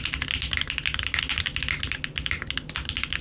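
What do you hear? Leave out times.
Typing on a Windx65 mechanical keyboard with lubed and filmed Gateron CJ linear switches, a POM plate and full case and PCB foam.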